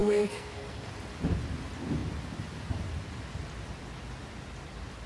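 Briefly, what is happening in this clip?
Heavy rain falling on a street, a steady hiss.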